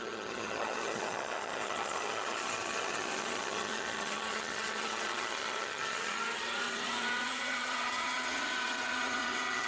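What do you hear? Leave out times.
Model helicopter flying.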